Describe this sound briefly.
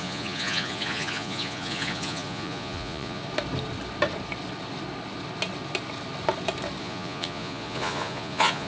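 A spoon clinking and scraping against a glass bowl while a thick seasoning of garlic, sugar, chili powder and soy sauce is stirred.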